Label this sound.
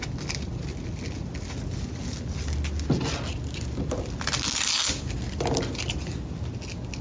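Velcro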